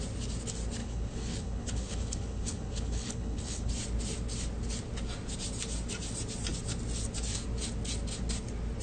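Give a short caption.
A hand tool rubbing and scraping against plywood in short, irregular strokes, with a few sharper clicks of wooden parts being handled. A steady low hum runs underneath.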